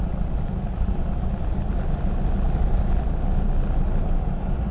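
Single-engine air tanker's engine and propeller running steadily, heard from on board as a constant low drone.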